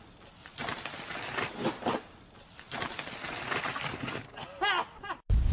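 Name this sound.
wind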